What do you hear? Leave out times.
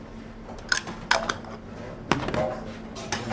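Restaurant kitchen clatter: scattered clinks and knocks of plates, pans and cutlery over a steady low hum.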